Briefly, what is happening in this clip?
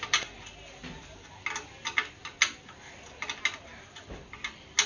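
A spanner and bolts clinking and tapping against steel as a hydraulic pump unit is bolted onto a forklift mast frame: irregular sharp metallic clicks.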